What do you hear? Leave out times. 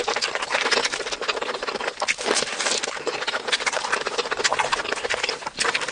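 Close-miked eating sounds: a person chewing and smacking on food, with many small, wet, irregular clicks and crackles.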